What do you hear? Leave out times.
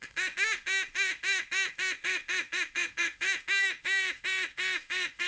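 A mallard duck call blown in the 'come on back' call.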